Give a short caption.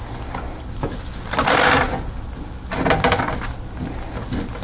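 Kitchen handling sounds from dough being worked in an aluminium baking pan and a cloth being laid over it. Mostly quiet.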